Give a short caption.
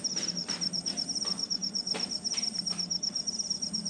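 Insects trilling steadily in a high, unbroken tone.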